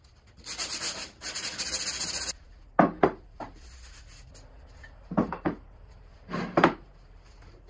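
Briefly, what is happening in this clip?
Wooden workpieces and tools handled on a plywood workbench: a scattered series of knocks and clunks.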